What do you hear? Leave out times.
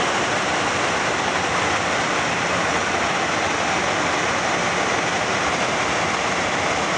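Waterfall and rushing mountain-stream water pouring into a rocky pool: a steady, unbroken rush of water.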